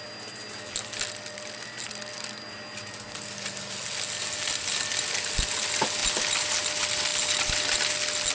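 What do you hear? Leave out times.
Shark Navigator upright vacuum running with a steady motor whine while its rug tool sucks up small hard debris from a shaggy rug.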